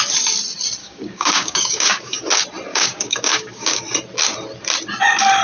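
Close-up crunching of raw basmati rice being chewed: a quick, irregular run of sharp crunches. Near the end a brief pitched call sounds over the chewing.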